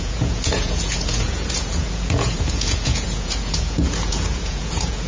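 Clear slime studded with colourful plastic flakes being stretched, folded and pressed by hand, giving faint scattered sticky pops and crackles, with a soft pat about four seconds in as it is pressed flat onto the plate.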